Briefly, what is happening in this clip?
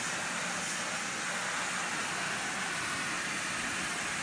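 Pressure washer jet spraying water onto a tractor's engine and fittings: a steady hiss of spray striking metal and hoses.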